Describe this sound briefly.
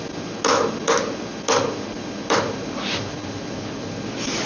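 Typing on a computer keyboard: a few scattered key clicks.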